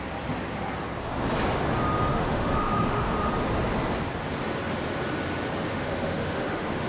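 Steady factory production-line din of machinery running, with a faint high whine for a second or two near the middle.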